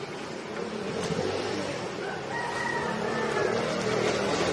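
A drawn-out animal call about two seconds in: a short rising note, then a tone held for over a second, over steady outdoor background noise.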